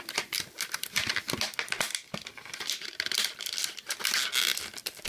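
Clear plastic blister packaging being pulled and peeled off its cardboard backing, crinkling and cracking in quick, irregular snaps, with one louder crack near the end.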